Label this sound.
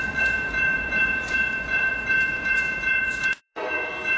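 freight train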